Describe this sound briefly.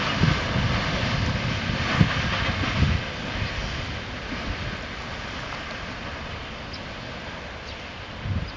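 Freight train wagons rolling away over the rails: a steady running noise with scattered knocks of wheels over rail joints, fading as the tail of the train recedes.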